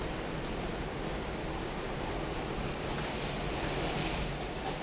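R160 subway car in motion, heard from inside: a steady rumble of wheels on rail with a few faint clicks over rail joints. A brief high squeak comes near the middle, and the noise brightens a little around four seconds in.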